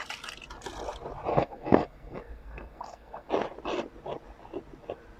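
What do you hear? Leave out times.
A person biting and chewing refrozen blended ice in irregular crunches.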